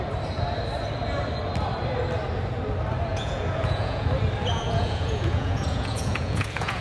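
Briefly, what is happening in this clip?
Basketball game in a gym: a ball bouncing on the hardwood floor and short sneaker squeaks, over a steady din of indistinct voices echoing in the large hall.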